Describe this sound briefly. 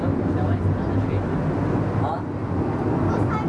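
Penang Hill funicular railway car running along its cable-hauled track, heard from inside the cabin: a steady low hum and running rumble, with passengers' voices chattering over it.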